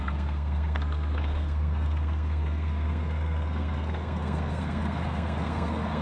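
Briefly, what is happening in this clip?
Diesel engine of a Kubota SVL90 compact track loader running steadily as the machine grades a dirt pad with a grader attachment.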